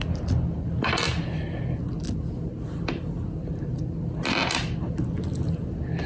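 Hands working a tub of slime with small plastic charms and clay heart slices mixed in: light clicks and taps, with two louder short handling sounds about half a second in and about four seconds in.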